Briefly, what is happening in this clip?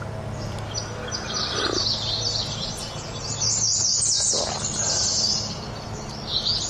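Songbirds singing in repeated fast, trilling phrases, with a wood campfire giving occasional crackles and pops. A faint steady low hum runs underneath.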